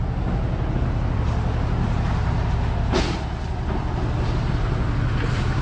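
An engine runs steadily at a constant speed, a low even drone, with a brief scraping hiss about three seconds in.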